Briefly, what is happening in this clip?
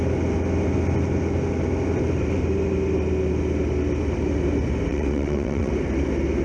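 Triumph Tiger Explorer XRx's three-cylinder engine running under way and pulling up through the revs several times.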